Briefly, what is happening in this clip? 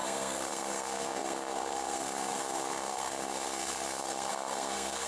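Cessna 208B Grand Caravan's Pratt & Whitney PT6A turboprop running at taxi power: a steady propeller drone with a high turbine whine.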